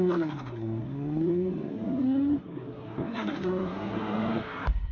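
Toyota GR Supra (A90) running through an HKS Super Turbo Muffler exhaust as the car accelerates away: the engine note dips, then climbs steadily, breaks briefly about two and a half seconds in, and climbs again. Near the end it cuts off to a low rumble.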